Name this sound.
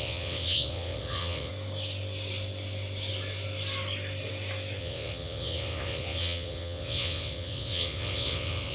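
insect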